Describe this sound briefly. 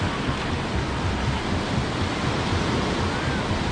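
Sea surf breaking and washing up a sandy shore, a steady wash of noise, with wind rumbling on the microphone.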